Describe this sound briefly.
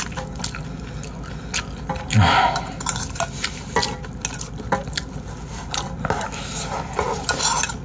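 A spatula scraping and knocking in a metal frying pan as fried rice is scooped into a bowl, mixed with a spoon clinking against a bowl: a steady string of irregular clicks and scrapes.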